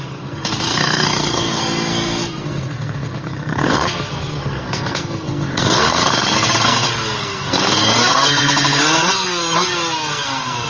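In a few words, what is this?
motorcycle engine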